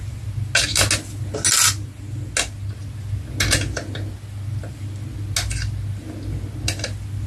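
Irregular small metallic clicks and knocks as steel parts of a watchmaker's lathe are handled, fitted and adjusted by hand, the sharpest pair about a second and a half to one and a half seconds in.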